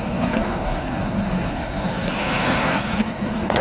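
A baseball bat striking a pitched ball near the end: two sharp cracks in quick succession, over a faint steady low hum.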